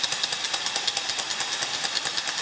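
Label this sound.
altar bell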